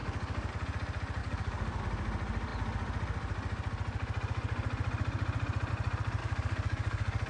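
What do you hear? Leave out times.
Honda CB125R's 125 cc single-cylinder four-stroke engine idling steadily.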